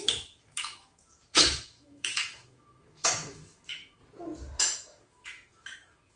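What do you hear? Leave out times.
Close-up eating sounds of fufu with slimy ogbono soup eaten by hand: wet mouth smacks and finger-licking in short, irregular bursts.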